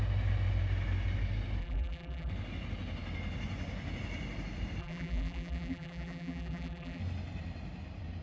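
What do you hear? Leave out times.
Trains running on the line in two parts.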